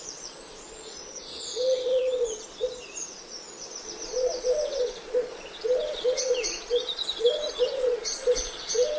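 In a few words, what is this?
collared dove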